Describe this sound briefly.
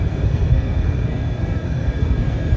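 Crane engine running with a steady low rumble as it lowers a condenser unit by hook, with a faint steady high whine above it.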